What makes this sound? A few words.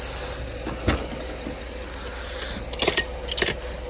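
car engine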